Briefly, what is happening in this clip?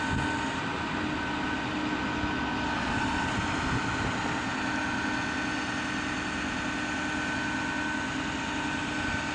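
A Ford F550's 6.4L diesel engine running steadily with a constant whine as the Altec AT37-G articulating boom is raised and extended on hydraulics.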